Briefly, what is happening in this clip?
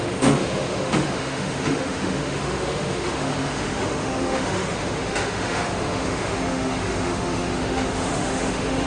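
Stick vacuum cleaner running steadily while it is pushed over a rug and a tiled floor.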